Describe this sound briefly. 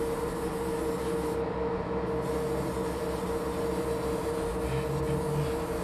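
Hobby paint spray booth's extractor fan running with a steady hum and a strong drone, under the hiss of an airbrush spraying paint.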